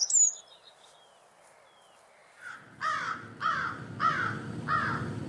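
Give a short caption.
Wild birds singing.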